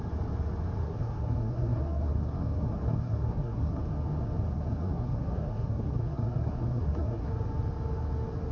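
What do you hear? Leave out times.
Steady low rumble of airflow and engine noise aboard a tanker aircraft in flight during aerial refuelling.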